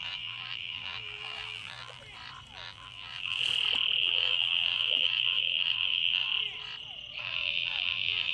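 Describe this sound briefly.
A chorus of frogs calling.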